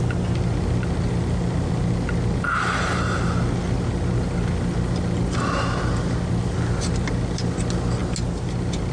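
Steady low hum with two short scraping rustles and a few light metallic clicks, as the governor pressure solenoid and sensor housing is handled and fitted onto the 44RE transmission's valve body.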